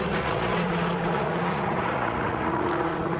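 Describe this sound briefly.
Douglas DC-6 flying overhead, its four Pratt & Whitney R-2800 radial engines droning steadily, a layered hum of several engine tones that shift slightly in pitch.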